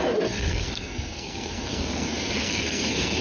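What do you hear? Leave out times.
Mountain bike riding fast down a dirt forest trail: tyres rolling over dirt and roots, the bike rattling and knocking over bumps, with wind on the microphone.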